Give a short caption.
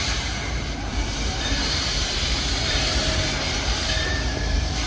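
Steady hiss of steam from a steam locomotive.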